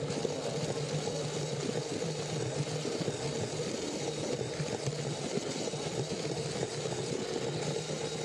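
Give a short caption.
Small electric train motor whirring steadily with its wheels rattling along plastic track, heard close up from a camera riding on the train.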